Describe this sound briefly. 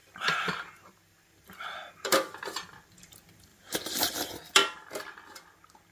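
Metal spoon clinking and scraping against a thin aluminium ramen pot.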